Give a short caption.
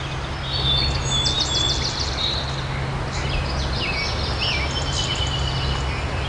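Forest ambience: several short spells of birds chirping and singing over a steady low rumble.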